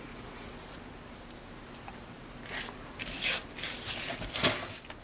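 Chopped kale leaves rustling and crunching in bursts as they are packed by hand into a blender jar, followed by one sharp click near the end.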